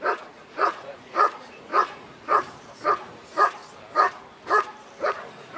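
Working dog barking steadily at the approaching helper, a regular train of short barks just under two a second.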